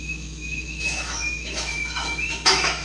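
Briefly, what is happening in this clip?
A spoon scraping and knocking against a metal saucepan in several short strokes as the cream is scraped out.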